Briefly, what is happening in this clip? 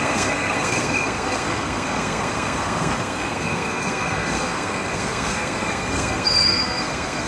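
Hong Kong double-decker electric tram running on street rails, heard from the upper deck.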